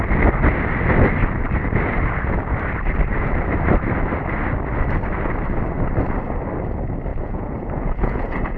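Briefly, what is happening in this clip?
Wind noise on a helmet-mounted camera's microphone while a mountain bike descends a rocky dirt trail, mixed with tyre noise and the bike rattling and knocking over bumps.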